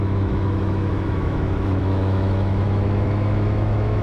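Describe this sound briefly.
Carburetted 2000 Yamaha YZF-R1's inline-four engine running steadily.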